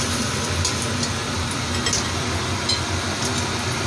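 A few slices frying gently in shallow oil in a wok, a light sizzle with a few faint ticks of spattering oil over a steady low hum.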